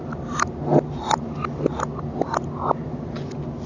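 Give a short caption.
A table knife spreading butter on a bread roll, played backwards: a run of short scrapes and clicks that each swell up and cut off abruptly.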